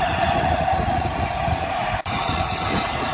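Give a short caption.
LNER A4 steam locomotive 60007 'Sir Nigel Gresley' standing at a station platform, simmering with a steady drone and hiss.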